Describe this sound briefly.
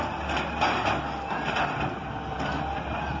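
Hitachi EX200 excavator's diesel engine running with a steady low hum as its bucket breaks down concrete-block house walls.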